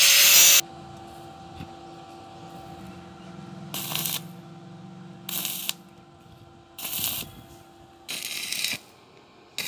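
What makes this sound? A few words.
angle grinder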